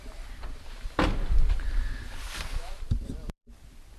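Wooden-framed window being handled: a sharp knock about a second in, followed by a brief low rumble, and a softer thump near the end.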